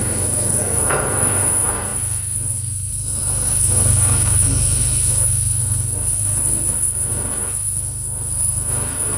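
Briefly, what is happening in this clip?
Oxy-propane torch flame hissing steadily, set to a roughly neutral flame, as it heats a rusted steel nut.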